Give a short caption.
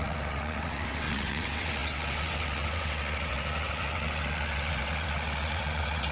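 County four-wheel-drive tractor's Ford diesel engine running steadily under load while pulling a plough.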